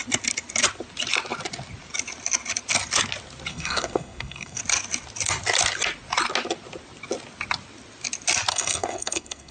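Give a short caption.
Utility knife blade cutting and scraping into a ball of soap studded with soap chunks: a run of short, crisp crunches and scrapes at irregular intervals as pieces and flakes break off.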